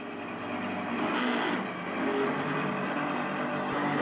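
Electric blender motor running at speed, beating raw eggs in its jar until frothy. The sound dips briefly just after the start, then builds back with louder swells about one and a half and two and a half seconds in.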